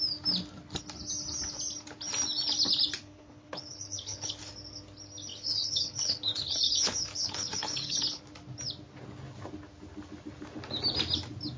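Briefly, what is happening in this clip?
Baby chicks peeping almost without pause: rapid, high calls that slide down in pitch, several birds at once.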